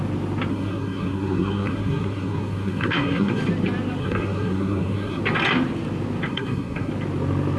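JCB 3DX backhoe loader's diesel engine running steadily under working load, with two sharp clanks, one about three seconds in and one near six seconds, as the bucket swings over the tractor trolley and dumps its load of mud.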